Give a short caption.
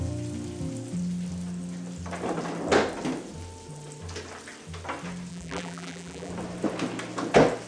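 Eggs and pork sausage patties sizzling on an electric griddle, with a metal spatula scraping and tapping on the griddle surface now and then.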